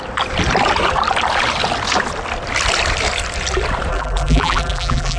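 Kayak paddle strokes dipping and splashing in the water, uneven and starting about half a second in.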